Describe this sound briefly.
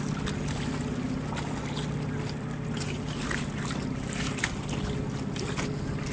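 Water splashing and lapping against the hull of a small boat under way, with wind buffeting the microphone and a steady low hum underneath.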